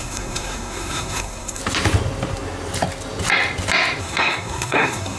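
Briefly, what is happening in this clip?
Kitchen knife slicing a peeled ripe plantain on a wooden cutting board.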